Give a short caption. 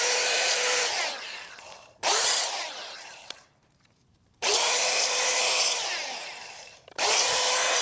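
Electric sliding miter saw cutting bamboo poles: the motor starts up with a steady hum and the blade rasps through the cane, about four separate cuts, each fading as the blade spins down.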